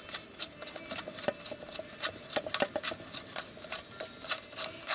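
Rapid, irregular light metallic clicking as a bolt on a Briggs & Stratton engine's connecting-rod cap is worked loose, with a louder burst of clicks near the end.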